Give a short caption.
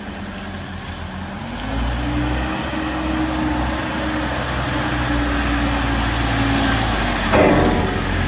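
Diesel backhoe loader driving past carrying a steel plate hung by chains from its front bucket.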